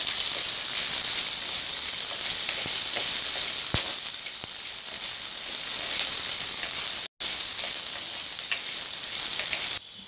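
Sliced onions, garlic and dried red chillies sizzling in hot oil in a pan while being stirred with a wooden spatula, with a steady frying hiss and a few sharp knocks of the spatula, the loudest about three and a half seconds in. The sound cuts off abruptly near the end.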